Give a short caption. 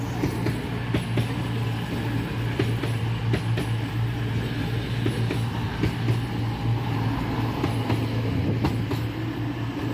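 CrossCountry Voyager diesel multiple unit moving past close alongside the platform: a steady low drone from its underfloor diesel engines, with wheels clicking over the rails.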